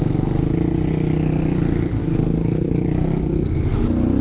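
All-terrain vehicle (ATV) engine running steadily under way on a trail ride.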